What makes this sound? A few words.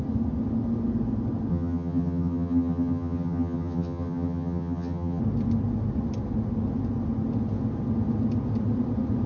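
car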